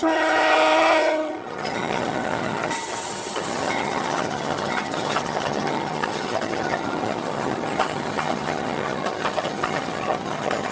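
A freight locomotive's horn sounds a short blast and then a longer one of about a second and a half. After that the train's cars roll past close by, a steady rolling noise with fast, irregular wheel clicks over the rail joints.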